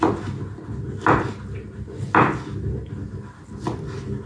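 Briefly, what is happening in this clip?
Kitchen knife chopping ham into cubes on a cutting board: about six separate knocks of the blade striking the board, irregularly spaced.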